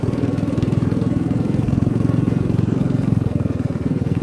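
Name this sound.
motorcycle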